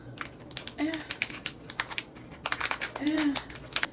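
Small plastic item and packaging being handled, giving many irregular sharp clicks and light crinkles as it is pressed and worked to close, with two brief hummed sounds from the woman.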